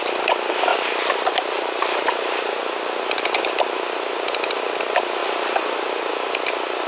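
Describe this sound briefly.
Computer keyboard typing in short bursts of keystrokes.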